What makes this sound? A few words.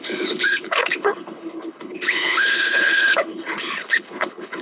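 drill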